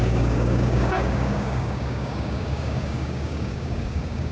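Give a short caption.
Scania lorry driving through floodwater close by: diesel engine running and tyres churning and splashing through the water.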